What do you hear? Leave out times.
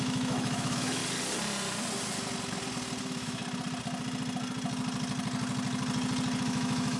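Freshly rebuilt Briggs & Stratton 5 hp single-cylinder flathead go-kart engine running loud through an open header pipe on its first test fire.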